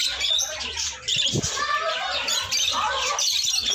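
Several caged lovebirds chattering, a steady stream of rapid, high squawks and chirps overlapping one another.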